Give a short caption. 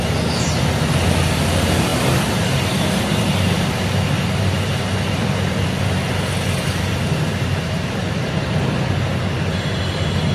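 Steady engine and road noise of a motor vehicle moving through traffic.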